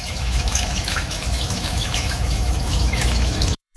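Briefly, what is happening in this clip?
Water leaking from a broken pipe at the foot of a tiled bathroom wall, spraying and splattering onto the flooded floor. After a sudden cut, a tap runs full into a bucket of water, a steadier and louder rush.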